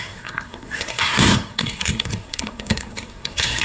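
Plastic clicks and scrapes of a pull-out fuse carrier being worked out of a mains terminal block with fingers and a small screwdriver. The clicks come irregularly, the loudest about one and a half seconds in and a quick pair near the end.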